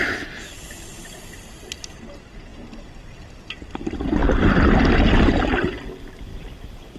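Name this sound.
scuba regulator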